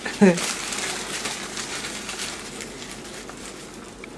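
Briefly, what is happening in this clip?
Paper rustling and crinkling as a baby grips and moves a crumpled sheet of it.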